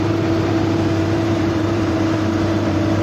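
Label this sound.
construction machine engine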